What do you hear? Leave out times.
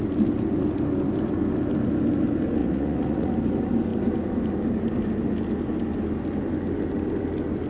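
Minitrix N-scale V160 model diesel locomotives running in double traction, giving a steady electric-motor hum along with the rolling of the train's wheels on the track.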